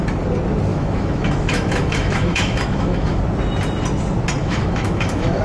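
Steady low hum with light metallic clicks and taps, clustered about one and a half to two and a half seconds in, from hands working on the mini crane's steel stand and hoist mounting.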